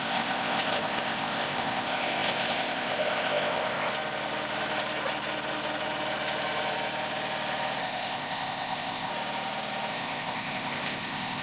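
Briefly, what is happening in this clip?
Mini crawler tractor's 954 cc two-cylinder diesel engine running steadily under load, driving a PTO flail mower that shreds grass and brush.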